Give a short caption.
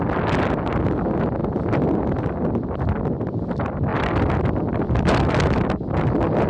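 Strong wind buffeting the microphone, loud and gusty.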